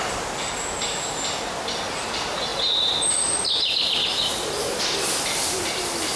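Woodland ambience with wild birdsong: thin high whistles, then a loud burst of chirps and trills about two and a half to three and a half seconds in, and low wavering calls in the last few seconds.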